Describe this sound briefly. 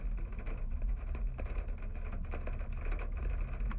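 Low, steady rumble of a car at low speed heard from inside the cabin, with many faint ticks and taps over it.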